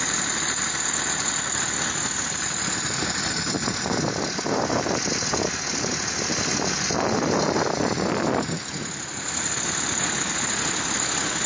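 Tractor engine running steadily under load, hauling a boat on its trailer up the beach, over a steady wash of surf and wind noise. A louder rushing swell comes between about three and a half and eight and a half seconds in.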